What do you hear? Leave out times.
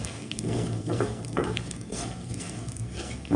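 Gond (edible gum) crystals frying in hot ghee in a non-stick kadhai, sizzling with frequent small crackles as they puff up, while a silicone spatula stirs and scrapes through them.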